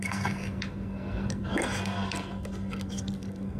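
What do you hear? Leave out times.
Metal fork and knife scraping and clinking irregularly against a ceramic plate, over a steady low hum.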